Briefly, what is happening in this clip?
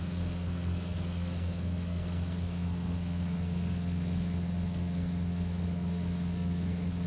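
Cessna 150's Continental O-200 four-cylinder engine and propeller running steadily in flight, heard from inside the cockpit as a loud, even drone with a hiss of air noise over it.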